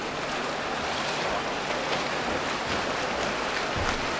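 Steady splashing and churning of pool water from several swimmers racing freestyle.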